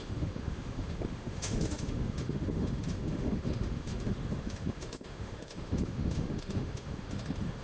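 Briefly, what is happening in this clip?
Small metal parts and a spanner clinking irregularly while a rotary diesel injection pump's governor linkage is worked on by hand, over a steady low rumble.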